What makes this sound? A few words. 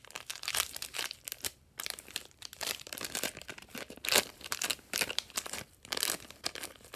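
slime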